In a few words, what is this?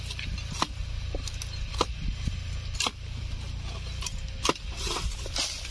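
digging tool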